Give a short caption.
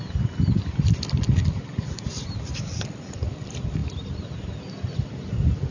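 Close handling noise as a small fish is unhooked by hand: low rumbling knocks and rubbing on the microphone.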